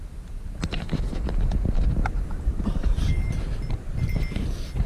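Footsteps of a hiker scrambling over rock and loose stones on a steep trail: irregular crunches, scrapes and knocks of boots on stone, over a low rumble on the microphone.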